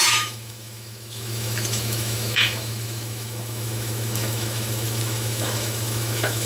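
A metal spoon stirring thick ragi halwa in ghee in a nonstick frying pan, with a low steady sizzle and scraping. The spoon clinks sharply against the pan just after the start and again more softly about two seconds in.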